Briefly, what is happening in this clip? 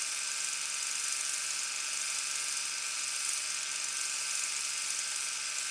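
Steady hiss with a faint, even hum underneath and nothing else happening: background noise under a silent film transfer.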